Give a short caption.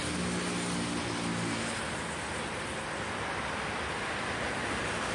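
A motor vehicle's engine running nearby amid road traffic.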